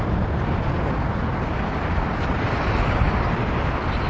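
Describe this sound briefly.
Wind blowing across the microphone with ocean surf washing in the background: a steady noise with no pauses.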